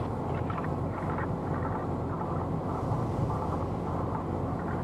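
Strong wind buffeting the microphone over a rough sea: a steady low rumble with irregular short rushes of higher hiss.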